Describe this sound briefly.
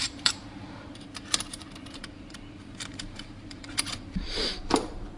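Light, scattered metallic clicks and ticks of an Allen key working the hex screws that fasten an aftermarket blow-off valve to the turbo intake piping, over a faint steady hum.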